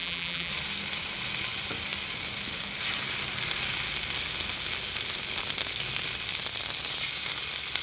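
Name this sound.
frying food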